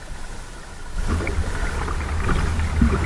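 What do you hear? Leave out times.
River water rushing and splashing around a kayak, with irregular paddle splashes and wind rumbling on the camera's microphone.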